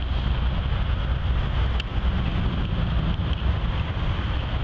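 Motorway traffic of lorries and cars driving past: a steady low rumble of engines with tyre hiss, and wind on the microphone.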